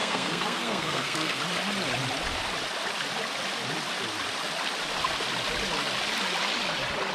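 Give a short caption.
Small canyon waterfall running thinly over mossy rocks into a rocky stream: a steady rush and trickle of water, at low flow with little water coming over.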